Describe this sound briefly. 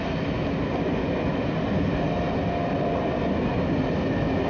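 Passenger coaches hauled by a Class 86 electric locomotive rolling steadily past: continuous wheel-on-rail noise with clickety-clack over the rail joints and intermittent squealing tones from the wheels.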